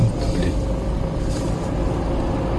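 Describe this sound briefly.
Steady low rumble of road traffic, with a faint steady hum above it.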